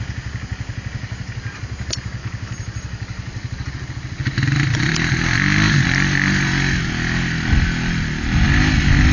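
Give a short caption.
Vehicle engine running steadily at low revs with a fast even pulse.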